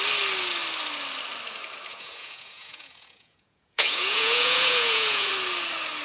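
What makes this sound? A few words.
angle grinder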